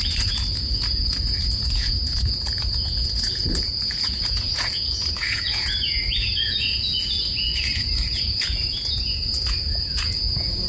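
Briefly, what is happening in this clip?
Outdoor ambience.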